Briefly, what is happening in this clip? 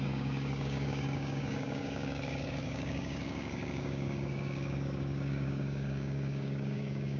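Diesel engine of a laden river cargo barge running under way as it passes close by.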